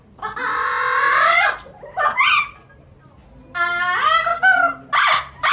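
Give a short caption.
Chickens calling.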